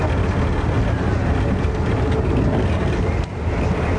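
Amtrak Northeast Regional passenger coach heard from inside while running: a steady, loud rumble of wheels on rail with a rushing noise above it. The level dips briefly twice near the end.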